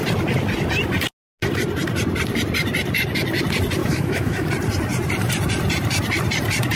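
A bull terrier panting in quick, even breaths, about three or four a second, over a steady low rumble. The sound cuts out for an instant about a second in.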